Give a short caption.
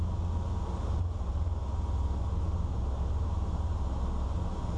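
Engines of a 2000 Sea Ray 34-foot cruiser running at steady cruising speed: a constant low drone under the helm enclosure, with a steady hiss over it.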